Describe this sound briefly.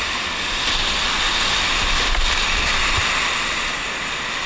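Whitewater rapids rushing and churning over boulders, heard close from a kayak at water level, swelling louder several times, with bursts of low rumble underneath.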